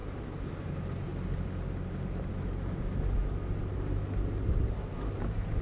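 Low rumble of a vehicle driving on a dirt road, with wind blowing on the microphone of a camera mounted outside on the roof; it grows slowly louder toward the end.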